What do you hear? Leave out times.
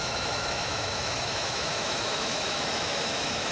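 F-35B Lightning II's F135 turbofan jet engine running on the ramp at idle: a steady loud rush with a high whine that drifts slightly lower in pitch.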